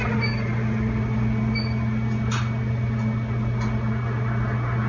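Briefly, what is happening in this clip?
Steady low hum.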